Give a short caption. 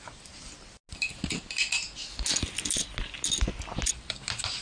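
Small plastic Mega Construx building bricks being handled and pressed together by hand, giving irregular sharp clicks and snaps with light rattling of loose pieces.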